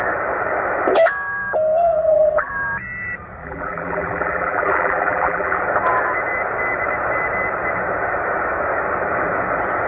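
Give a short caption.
Tecsun PL-990x shortwave receiver in lower sideband being tuned by hand up the 40-metre amateur band. Its speaker gives a steady rush of band noise with short whistling tones of signals sliding past and a few sharp clicks.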